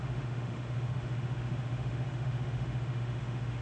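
A steady low hum with a faint hiss, even throughout, with no other sounds.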